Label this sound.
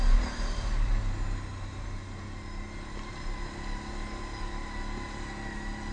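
ATV engine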